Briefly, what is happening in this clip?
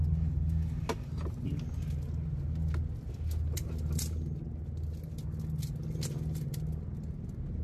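A steady low motor hum runs throughout, with a handful of sharp clicks and knocks scattered through it.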